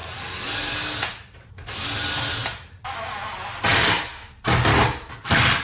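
Cordless impact driver running in about six short bursts, driving the screws of a door lock latch into the edge of a wooden door.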